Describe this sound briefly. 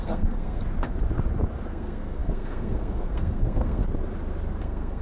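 Strong wind buffeting the action camera's microphone on a small open boat at sea, a heavy steady rumble, with a few sharp knocks scattered through it.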